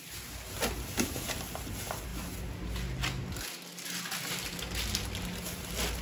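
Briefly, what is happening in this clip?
Plastic food packaging crinkling, with short knocks and clicks, as frozen items are handled and rearranged inside a small refrigerator's freezer compartment.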